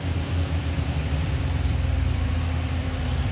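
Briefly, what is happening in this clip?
Heavy diesel trucks' engines labouring uphill under load, a steady low drone that drifts slowly in pitch as they crawl up the grade, pouring out thick smoke.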